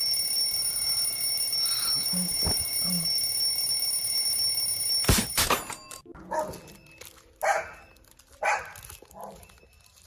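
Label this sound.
alarm clock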